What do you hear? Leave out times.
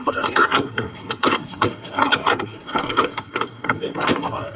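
Rapid, irregular ratcheting clicks from a 2004 Isuzu Crosswind's seat belt retractor and anchor hardware as it is worked by hand. The belt's retractor spring had stopped pulling the webbing back.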